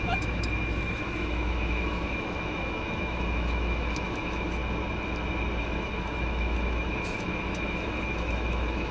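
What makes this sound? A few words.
guinea pig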